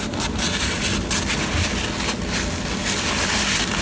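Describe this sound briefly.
Paper towel rubbing and wiping oil residue off the KitchenAid mixer's stainless steel bowl-locking plate.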